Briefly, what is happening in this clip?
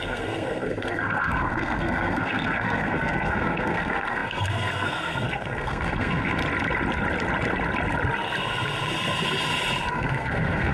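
Scuba diver breathing through a regulator underwater.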